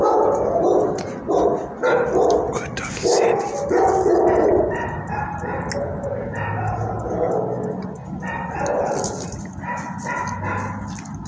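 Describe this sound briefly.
Dogs barking in repeated short bursts that come in clusters, on and off throughout.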